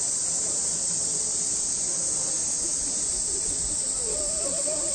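A steady high-pitched hiss, with faint distant voices from about four seconds in.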